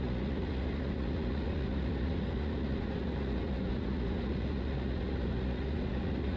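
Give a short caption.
Cessna 172 Skyhawk's piston engine and propeller droning steadily, heard from inside the cabin.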